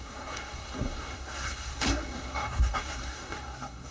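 Rustling and movement inside a truck cab as a phone camera is carried around, with a sharp click about two seconds in and a softer knock shortly after, over a low steady rumble.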